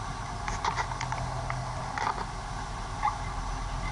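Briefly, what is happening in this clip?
A few sharp clicks and knocks over a steady hiss.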